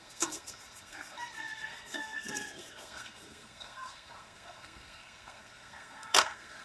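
A rooster crowing faintly, one call about one and a half seconds in, over the light rubbing of a cloth wiped across the underside of a car hood. A single sharp knock near the end is the loudest sound.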